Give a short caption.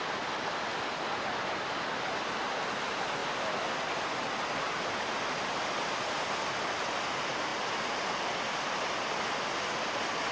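River rapids rushing and tumbling over boulders: a loud, steady roar of white water.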